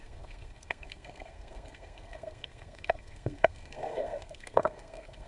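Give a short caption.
Underwater sound picked up by a submerged camera.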